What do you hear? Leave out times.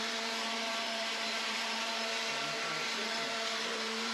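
A few light knocks and taps.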